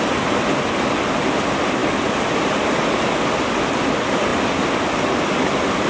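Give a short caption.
Whitewater river rapids rushing over and around boulders: a loud, steady rush of water that holds even throughout.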